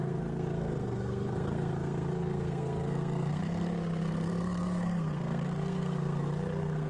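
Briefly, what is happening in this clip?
Rock-crawler buggy's engine under load on a steep rock climb.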